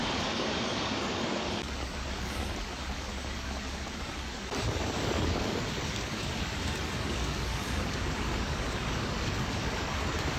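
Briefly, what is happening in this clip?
Heavy rain pouring and floodwater rushing through a street.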